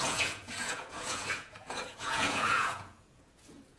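Small Japanese hand plane (kanna) taking shavings off hard walnut in a quick run of short strokes, about two a second. The iron scrapes and hisses through the wood, and a longer final stroke stops about three seconds in.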